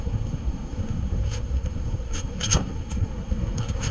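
Scattered light clicks and scrapes of a soldering iron tip on a small circuit board and its component leads, as transistors are pushed down lower on the board. A steady low hum runs underneath.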